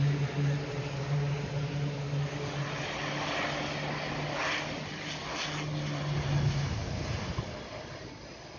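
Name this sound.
aircraft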